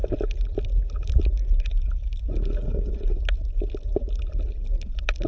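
Bubbling, gurgling water ambience with a steady low rumble and irregular small clicks and pops.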